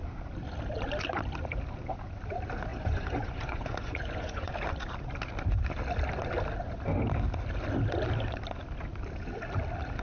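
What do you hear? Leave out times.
Water rushing and gurgling past a GoPro mounted underwater beneath a kayak hull, heard muffled through the camera's waterproof housing.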